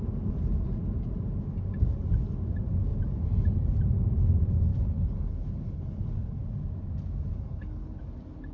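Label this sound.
car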